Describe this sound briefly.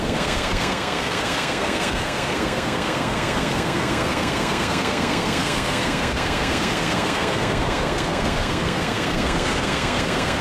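Whitewater rapids rushing loudly and steadily around a kayak running through them, heard close to the water.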